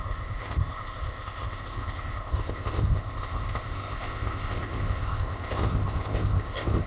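Small electric hand mixer running steadily with a motor whine, its beaters whipping egg whites and sugar into a glossy meringue. It grows louder from about five and a half seconds in.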